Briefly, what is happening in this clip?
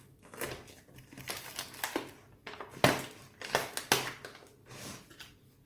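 Clear plastic bag around a whole jamón serrano leg crinkling and rustling as it is worked open and pulled off the ham, in several spells separated by short pauses.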